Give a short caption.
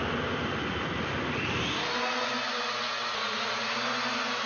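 E88 mini quadcopter's four small motors and propellers whirring.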